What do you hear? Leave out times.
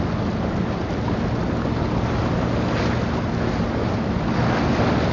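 Waves washing against a rock jetty and around a kayak, with wind on the microphone and a low steady drone of boat engines underneath.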